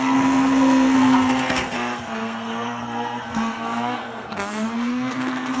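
Rally car engine held at high revs through a tight bend, the pitch dipping briefly about halfway through and then climbing again as it drives out.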